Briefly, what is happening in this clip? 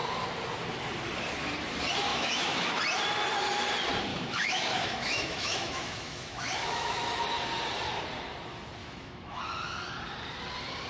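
Electric motors of Traxxas Slash 4x4 RC trucks whining as they rev and drift.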